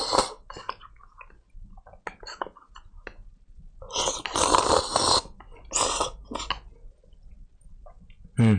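A man slurping instant cup noodles in several noisy bursts; the longest comes about halfway through and lasts over a second. Small clicks fall between the slurps.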